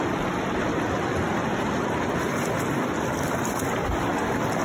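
Steady rush of a river's current over a shallow gravel riffle.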